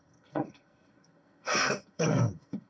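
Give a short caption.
A man clearing his throat.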